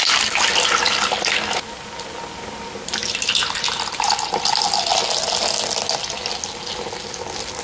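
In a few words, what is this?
frying food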